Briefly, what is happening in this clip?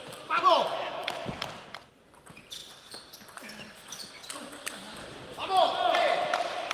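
Table tennis rallies: the celluloid-type plastic ball clicks sharply off rubber bats and the table in quick, uneven strikes.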